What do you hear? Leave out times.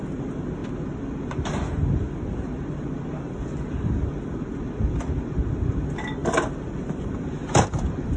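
Steady low rumble with a few scattered knocks and rustles of items being handled in a box.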